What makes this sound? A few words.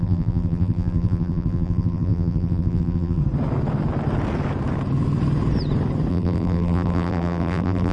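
motorcycle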